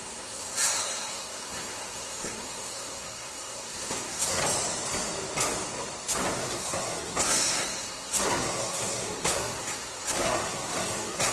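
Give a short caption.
Metal clanking and banging in a sheet-metal shop.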